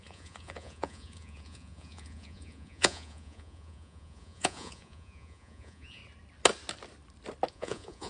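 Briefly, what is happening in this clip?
Fixed-blade karambit knife (5.11 Talon) chopping and slashing in test cuts at a plastic water bottle on a wooden tree stump: about a dozen sharp, separate strikes, spread out.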